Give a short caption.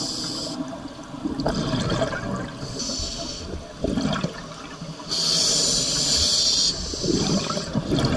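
Scuba diver breathing through a regulator underwater.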